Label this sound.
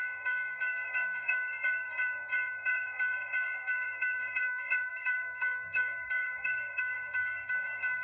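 crossing bell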